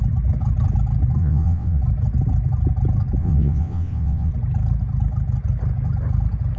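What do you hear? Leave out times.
Boat engine idling at low speed: a steady low rumble.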